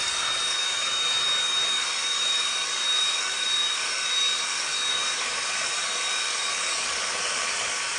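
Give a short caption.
Electric hand mixer running at a steady speed, its beaters whirring through thin liquid in a plastic mixing bowl, with a constant high whine.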